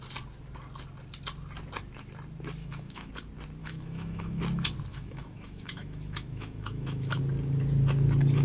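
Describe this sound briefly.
Close-up chewing with many sharp, crisp crunches as fresh raw pechay (bok choy) stems are bitten and chewed.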